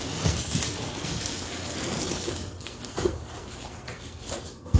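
Cardboard shipping carton being slid off a shrink-wrapped brick of boxes: cardboard scraping and rustling with a few light knocks, then one low thump near the end.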